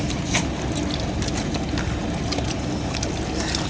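Steady hum of a fishing boat's engine running, with a few light knocks and slaps of fish being handled on the deck; a sharper knock about half a second in.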